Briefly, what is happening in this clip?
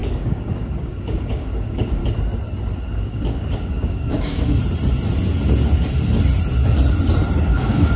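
Hanshin electric train pulling out of a station.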